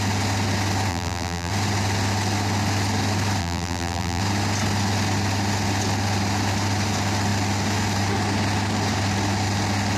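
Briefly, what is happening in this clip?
Doppstadt DW 3060 slow-speed shredder's diesel engine running at a steady, unchanging pitch while it shreds brush, with a deep hum and no distinct impacts.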